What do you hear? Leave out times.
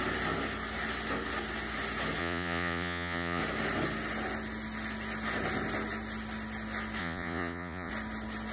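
Septic pump truck's vacuum pump and engine running steadily, with the suction hose noisily drawing sewage and air out of the tank in a rushing hiss.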